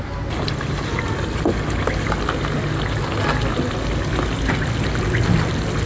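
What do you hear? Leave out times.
Chicken curry simmering and bubbling in a steel wok.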